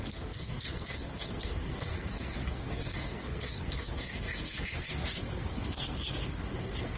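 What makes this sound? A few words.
paintbrush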